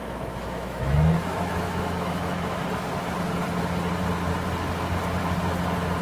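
Kubota DC-70 rice combine harvester running as it threshes, straw and chaff blowing out the back. About half a second in, its diesel engine revs up, then holds a steady higher drone.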